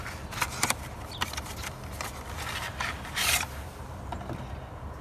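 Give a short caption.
Light handling noises as a plastic car wiper arm and blade is picked up.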